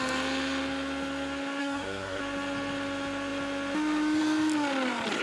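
Mixer grinder motor running steadily with a small steel jar grinding roasted spices and pottukadalai (roasted gram) to a dry powder. The pitch steps up about three and a half seconds in. The motor is then switched off and winds down with a falling whine, stopping about five seconds in.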